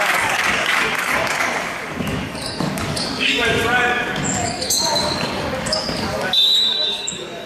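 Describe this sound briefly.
A basketball being dribbled on a hardwood gym floor during play, with the thuds echoing in a large gym, over a steady mix of spectators' voices and shouts.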